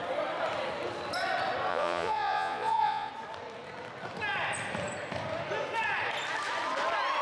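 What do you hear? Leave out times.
Basketball dribbled on a hardwood gym floor, with short squeaks of sneakers on the boards and players' and spectators' voices echoing in the gym.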